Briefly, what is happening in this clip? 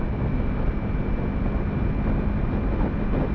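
Yamaha YZF-R3's parallel-twin engine running at a steady, unchanging pitch while cruising, with wind rushing over the microphone.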